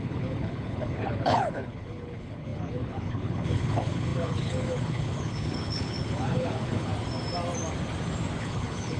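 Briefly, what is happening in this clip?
Street traffic with motorcycles passing and voices in the background.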